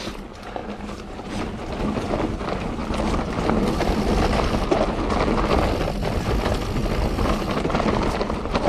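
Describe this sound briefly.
Mountain bike riding down a rough trail: tyres rolling over stones and dirt, with constant clattering and rattling from the bike, and wind buffeting the microphone.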